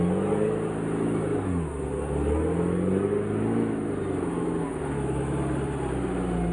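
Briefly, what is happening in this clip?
Engine of a 4x4 SUV revving as it pulls away and drives off up a muddy dirt track, its pitch rising and falling several times as the throttle is worked.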